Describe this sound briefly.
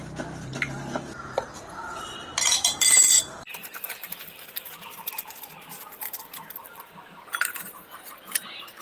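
A knife blade tapping eggs to crack the shells, a few sharp clicks.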